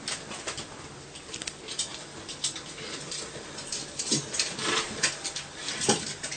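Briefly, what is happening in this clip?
Light clicks, taps and scrapes as a small dog clambers about on a bedside cabinet, its claws and paws on the wooden top.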